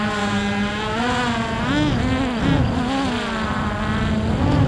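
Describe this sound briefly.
Hubsan X4 Pro (H109S) quadcopter's motors and propellers buzzing, the pitch wavering up and down as the motors keep adjusting speed during a slow automatic return-to-home descent.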